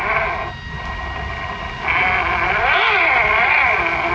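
Whine of the Tamiya High-Lift F-350 scale crawler's electric motor and gearbox, its pitch rising and falling over and over as the throttle is worked on the climb. It drops away for about a second a little after the start, then comes back loudest near the end.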